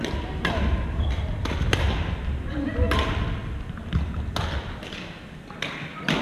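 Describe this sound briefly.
Badminton play in a large gymnasium: sharp, irregular racket strikes on shuttlecocks from this and neighbouring courts, with footfalls thudding on the wooden floor and indistinct players' voices in the hall.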